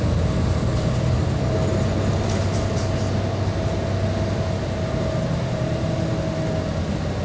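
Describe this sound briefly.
A double-decker bus's engine hum, heard from the upper deck while the bus drives along.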